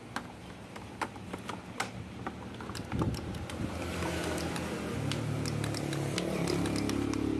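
Hard plastic clicks and knocks as cordless-tool battery packs are handled and set down. From about two and a half seconds in, an engine hum builds steadily louder in the background.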